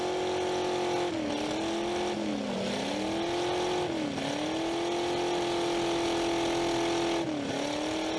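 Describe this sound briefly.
Demolition derby car's engine running loud through open exhaust pipes that stick up through the hood, revved up and let back down again and again, with a few steadier stretches at high revs.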